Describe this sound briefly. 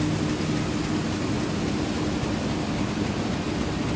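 Steady machinery hum in a printing hall, with a few low steady tones.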